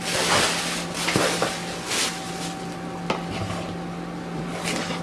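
Plastic bags and wrapping rustling and crinkling as they are pushed aside, in several bursts over the first two seconds or so, followed by a few light knocks on a wooden tabletop.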